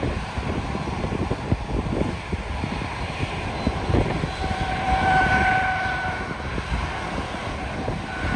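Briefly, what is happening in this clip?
Bombardier Dash 8 Q300 turboprop passing.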